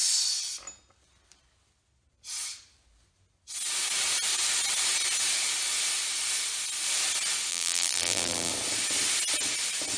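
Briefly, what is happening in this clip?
Compressed air hissing into a single-piston brake caliper through its fitting hole to force the piston out.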